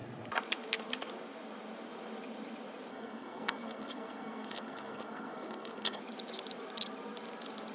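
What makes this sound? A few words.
handling noise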